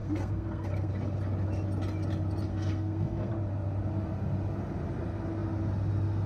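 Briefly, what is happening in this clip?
Komatsu PC210LC-8 excavator's six-cylinder diesel engine running steadily while the machine swings and works its boom and bucket.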